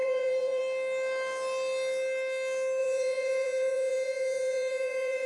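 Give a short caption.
American Signal T-128 electromechanical rotating warning siren sounding a steady full-alert tone.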